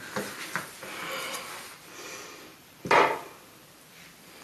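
Small kitchen handling noises: a spoon clicking lightly in a plastic mixing bowl, then one sharp knock about three seconds in and a short click near the end.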